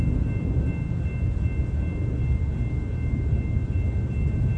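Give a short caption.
Low, steady rumble of an approaching freight train.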